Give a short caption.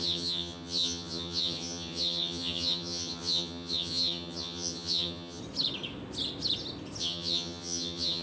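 Birds chirping.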